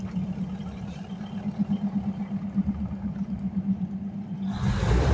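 Steady, pulsing hum of a diesel passenger train's engine idling. Near the end, a sudden loud rush of noise lasting about a second covers it.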